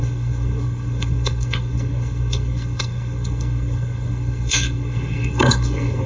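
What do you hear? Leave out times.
Metal spoons lightly clicking and clinking as crumb topping is spooned onto muffin batter in a metal muffin tin.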